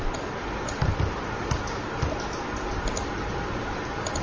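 Computer mouse clicking: a handful of sharp clicks scattered through the few seconds, some in quick press-and-release pairs, over faint background hiss.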